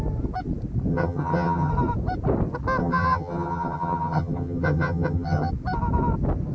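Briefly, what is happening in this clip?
Canada goose calls blown by hunters: rapid, repeated short honks and clucks, some with a quavering warble, calling to geese in flight.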